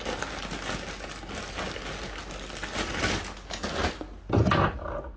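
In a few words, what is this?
plastic handling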